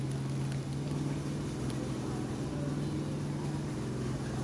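A motor running with a steady low hum that does not change.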